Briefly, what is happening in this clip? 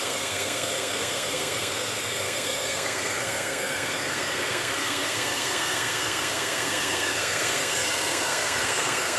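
Samsung VW9000 (VW17H9090HC) bagless canister vacuum cleaner running loudly.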